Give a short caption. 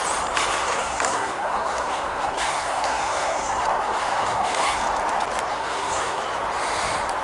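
Footsteps of a person walking on a dirt path, with irregular faint steps over a steady rushing sound from a fast-flowing brook alongside.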